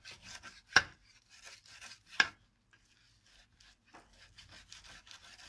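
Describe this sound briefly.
Chef's knife slicing through raw pork tenderloin on a plastic cutting board: runs of rasping sawing strokes, with a few sharp knocks of the blade against the board.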